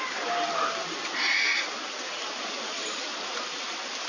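A single short, loud call from a bird about one and a half seconds in, over a steady outdoor background hiss.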